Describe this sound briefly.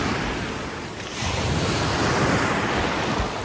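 Small sea waves breaking and washing up a pebble beach in two surges.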